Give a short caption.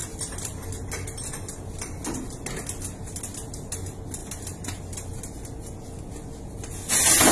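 A wrench and metal fittings on an anhydrous ammonia line clicking and tapping irregularly while the line is being broken open, over a steady low hum.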